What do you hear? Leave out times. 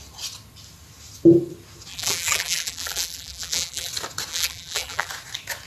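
Folded paper rustling and crinkling as it is creased and pressed by hand, in scattered bursts. There are three sharp knocks.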